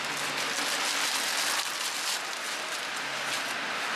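Clear plastic bag crinkling and rustling as it is handled and pulled open around a new fabric car-boot organiser, a dense, continuous crackle.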